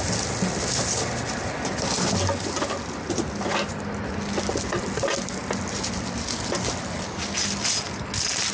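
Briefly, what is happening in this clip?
Plastic packing wrap crinkling and rustling as it is handled and pulled from a cardboard box, in irregular crackly bursts.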